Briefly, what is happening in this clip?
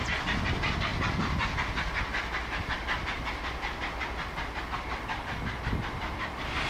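SNCF 141R steam locomotive working under steam, its two-cylinder exhaust giving a rapid, even run of chuffs with steam hiss.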